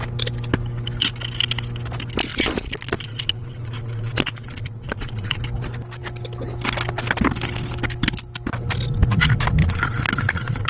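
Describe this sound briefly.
Steel case bolts, a spouted oil can and a ratchet clinking and clicking against the aluminium Subaru EJ25 engine block as the block-half bolts are oiled and fitted.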